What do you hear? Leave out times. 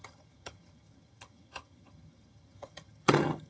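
Scattered small clicks and taps of a stiff Kydex holster and hand tools being handled and worked.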